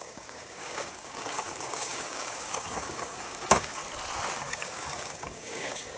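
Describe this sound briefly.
Rustling and crackling of dense gorse scrub as a person pushes through it on foot.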